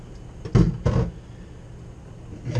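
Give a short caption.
Knocks and clatter of kitchen items being handled.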